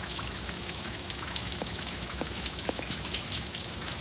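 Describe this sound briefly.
Steady freezing rain pattering on ice, slush and standing water, with a dense scatter of small drop ticks.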